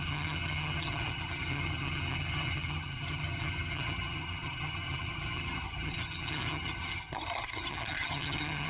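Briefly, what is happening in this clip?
ATV engine running as the quad rides a rough muddy trail, its pitch rising and falling with the throttle over a low rumble.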